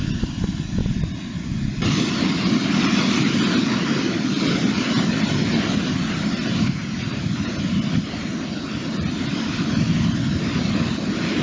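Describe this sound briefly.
Wind buffeting the camera microphone: a loud, steady low rumble with a fainter hiss above it.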